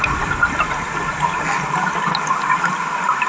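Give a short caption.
A scuba diver breathing through a regulator underwater.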